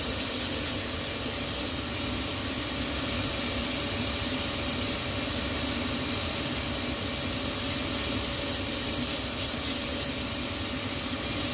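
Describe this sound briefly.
Shoe finishing machine running steadily with a motor hum and an even hiss as its rough abrasive band sands the leather heel area of a shoe to key it for glue. There are a few brief, sharper hissing spells along the way.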